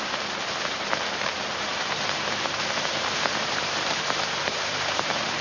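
Steady hiss and crackle of an old optical film soundtrack, with a faint low hum and a few scattered clicks.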